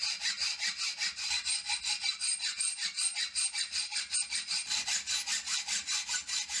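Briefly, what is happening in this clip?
Hacksaw cutting a small piece of scrap steel clamped in a vise.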